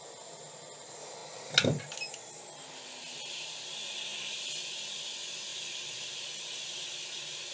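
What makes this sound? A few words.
air blower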